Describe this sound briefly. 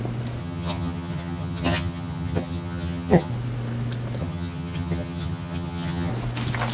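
A cat scratching in the litter of a plastic litter box to cover up after urinating.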